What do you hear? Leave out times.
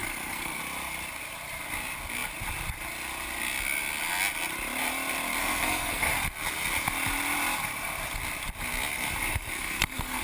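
Dirt bike engine heard from a handlebar-mounted camera, rising and falling with the throttle while riding a rough trail, with sharp knocks and rattles from the bike hitting bumps.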